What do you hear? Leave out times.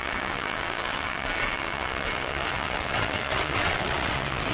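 Boeing 737's twin CFM56 turbofan engines at takeoff power through the takeoff roll, liftoff and initial climb. The sound grows steadily louder.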